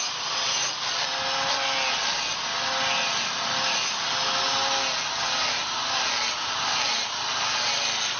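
Electric angle grinder with an abrasive disc grinding the steel edge of a blade cut from a plough disc. It runs steadily, its whine dipping and recovering in repeated passes about once a second.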